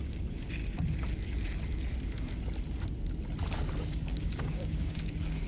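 Low steady rumble of wind and water around a boat, with a faint steady hum and light clicks and rattles from a baitcasting rod and reel being worked while a hooked bass is fought. One louder thump comes about a second in.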